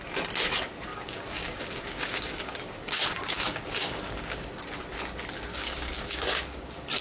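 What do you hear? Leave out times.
Parts of a WE M4 gas blowback airsoft rifle being handled during assembly: scattered clicks and knocks with light rustling in between.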